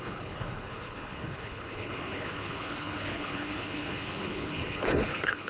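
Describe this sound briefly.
Steady background noise broken by three sharp knocks.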